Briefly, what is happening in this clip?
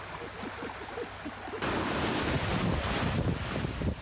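Laughing voices over water splashing.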